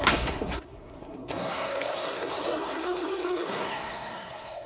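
Sun Joe SPX3000 electric pressure washer spraying with no nozzle tip fitted. The spray noise breaks off about half a second in. The motor then comes back on with a hissing spray: its whine rises, holds steady, and falls away toward the end.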